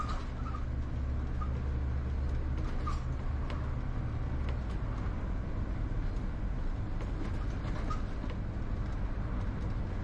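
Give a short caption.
City bus running in traffic.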